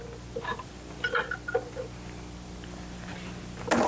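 A few light clicks and taps, then one sharp knock about three and a half seconds in, over a low steady hum.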